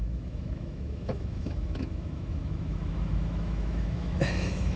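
Cadillac Allante's V8 running smoothly, heard from inside the cabin as the car drives slowly, with a few light clicks and a short, louder rattle about four and a half seconds in.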